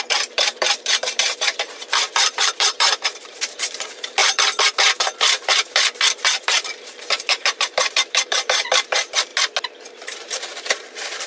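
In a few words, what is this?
sweeping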